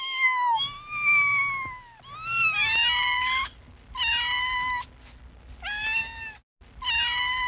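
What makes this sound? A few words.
cat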